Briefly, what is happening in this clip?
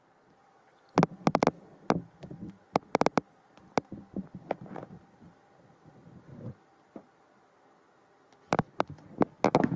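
Handling noise: clusters of sharp clicks and knocks as dolls and the camera are moved about by hand, over a faint steady buzz.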